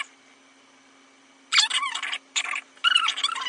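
Short squeaky, squelching bursts from a damp makeup sponge dabbed against the skin: one brief burst at the start, then three quick bursts in the second half.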